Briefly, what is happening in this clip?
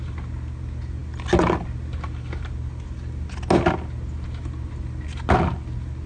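Silicone pop-it fidget toys being set down and stacked on a hard surface.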